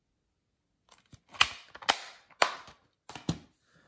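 Plastic Blu-ray case being snapped shut and put down: a run of about five sharp plastic clicks and knocks starting about one and a half seconds in, with handling rustle between them.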